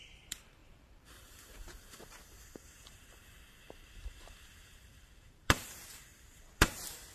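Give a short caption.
A fireworks battery being set off.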